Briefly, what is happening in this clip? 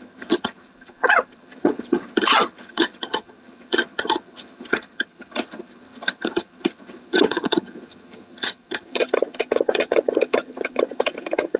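Steel puller parts, a threaded shaft, nuts, plate and receiver cup, clinking and clanking against a Mercedes W126 lower control arm and a wrench as a homemade bushing puller is fitted and tightened; many irregular sharp metal clicks, with a couple of longer scraping or squeaking sounds.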